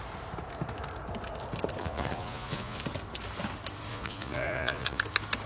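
A horse's hoofbeats on a dirt and gravel paddock as it canters and bucks loose, scattered at first, then a quick run of sharp hoof strikes near the end.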